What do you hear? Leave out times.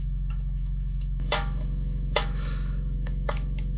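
Light metallic clicks and taps of a screwdriver and the small chrome screws being fitted into a chrome shift gate on a painted motorcycle gas tank.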